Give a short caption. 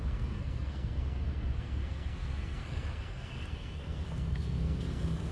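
Steady low engine rumble with a few light clicks.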